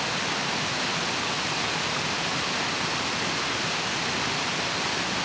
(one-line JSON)
{"title": "茅埔坑溪, 埔里鎮桃米里 - The sound of water streams", "date": "2015-08-10 20:28:00", "description": "The sound of water streams, Insects sounds, Small village night\nZoom H2n MS+ XY", "latitude": "23.94", "longitude": "120.94", "altitude": "491", "timezone": "Asia/Taipei"}